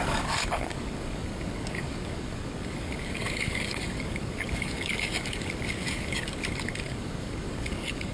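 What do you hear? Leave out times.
A hooked stingray splashing as it is pulled through shallow marsh water, over a low steady hiss of water and wind.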